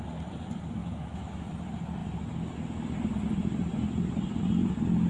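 Road traffic going by: a steady low engine rumble from passing vehicles that grows louder toward the end.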